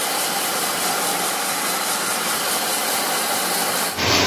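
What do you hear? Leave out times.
A metal lathe runs steadily, spinning an electric mixer's motor rotor shaft.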